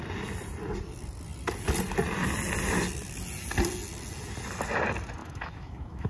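Mountain bike riding over packed-dirt jumps: knobby tyres rolling and scuffing on dirt, with a few sharp knocks and rattles from the bike over the lips and landings. It is loudest about two to three seconds in.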